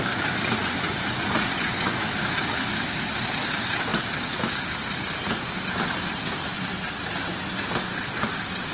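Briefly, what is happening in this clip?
Pakistan Railways PHA-20 diesel-electric locomotive running past slowly.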